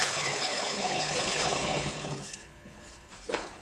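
A power saw coasting down after a cut, its motor whine falling in pitch and fading out about two and a half seconds in, followed by a single faint click.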